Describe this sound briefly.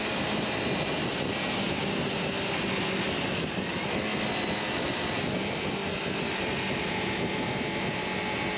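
Small adventure motorcycle engine running at a steady cruise, with wind rushing over the action-camera microphone.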